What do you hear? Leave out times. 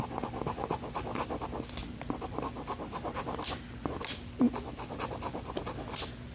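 Mechanical pencil lead scratching on lined paper in rapid back-and-forth shading strokes.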